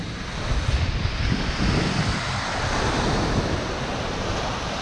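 Ocean surf breaking and washing up a beach, with strong wind buffeting the microphone in a low rumble.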